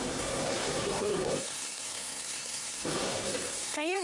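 Indistinct voices and room noise in a large hall. About halfway through it drops to a steady low hum, and the voices return near the end.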